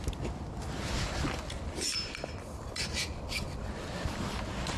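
Small metallic clicks and clinks of a spinner's treble hook being worked free from a landed trout, the loudest about two seconds in with a brief ring, over a steady low rush of background noise.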